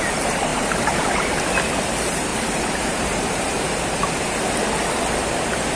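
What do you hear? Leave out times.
Shallow river water running over a stony riffle: a steady, even rush of flowing water.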